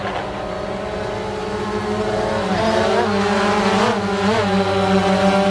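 DJI Phantom 2 Vision+ quadcopter's four propellers whirring, a steady motor buzz with several tones. About three seconds in, the pitch rises and wavers as the motors throttle up and the drone lifts away.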